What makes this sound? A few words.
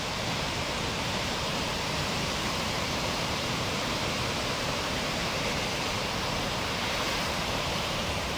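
ocean waves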